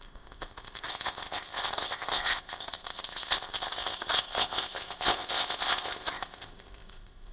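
Silver foil wrapper of a 2018-19 Synergy hockey card pack crinkling as it is torn open and the cards are slid out. A dense crackle that dies away about seven seconds in.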